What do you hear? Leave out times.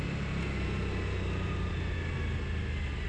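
Large V-twin adventure motorcycle engine pulling along a dirt road.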